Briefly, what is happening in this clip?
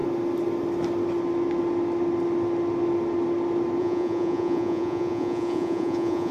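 Forge blower running with a steady hum and an even rush of air.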